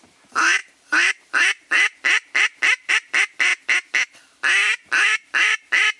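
Buck Gardner Firecracker double-reed duck call, cocobolo wood and polycarbonate, blown in a run of loud hen-mallard quacks. About half a second in, a dozen quacks start, growing shorter and quicker. After a short break a second run begins with a long quack and goes on at a steady quick pace.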